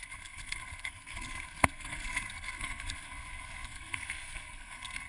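Mountain bike running fast down a dirt and gravel trail: a steady rumble of tyres and wind buffeting the microphone, with the bike rattling over bumps and one sharp click about one and a half seconds in.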